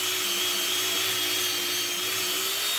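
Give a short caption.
Electric angle grinder with a wire cup brush running steadily, scouring dirt and rust off an old axe head.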